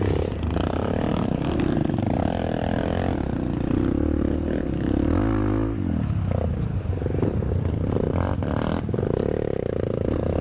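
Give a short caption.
Honda CRF150L's single-cylinder four-stroke engine running at low trail speed, the revs rising and falling again and again as the throttle is worked, with scattered knocks and rattles from the bike over rough ground.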